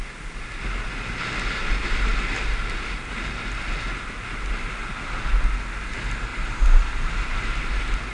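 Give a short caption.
Wind buffeting the microphone of a moving action camera, a steady low rumble with gusts.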